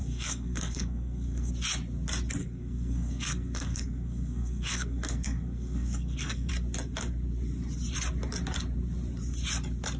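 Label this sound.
playing cards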